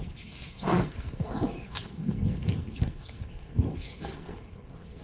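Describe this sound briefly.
Giant panda cubs scuffling and play-fighting on dry leaves and dirt: rustling and crackling with a few short animal calls.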